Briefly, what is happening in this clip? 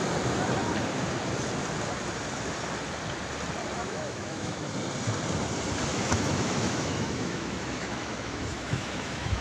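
Gentle surf washing onto a sandy beach: a steady rush of noise that swells and eases slowly.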